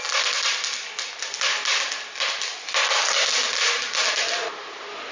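Thin layer of oil crackling and sizzling in a hot cast iron Dutch oven while a silicone brush spreads it, the pot being seasoned. The crackle is dense and irregular and stops suddenly about four and a half seconds in.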